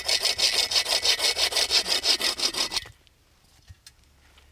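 Hand saw cutting through a dead branch with quick, even push-pull strokes, about five or six a second, stopping abruptly about three seconds in as the piece cuts through. A faint knock follows about a second later.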